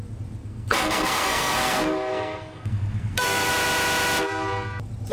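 Three train-style air horns blown one after another for comparison, each blast a loud steady chord of several notes with its own pitch. There are two blasts of about a second each, and a third begins half a second before the end.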